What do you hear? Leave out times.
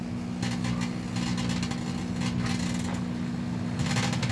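Two microwave ovens running at once, a Proctor-Silex and a 1987 GE, with a steady low hum.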